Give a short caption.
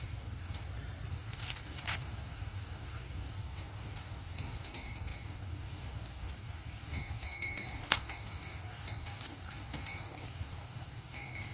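Ears of corn being husked by hand.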